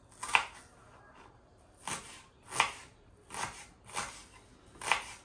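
Knife dicing a shallot on a wooden cutting board: about seven separate cuts, each a short knock of the blade through the shallot onto the board, spaced roughly half a second to a second and a half apart.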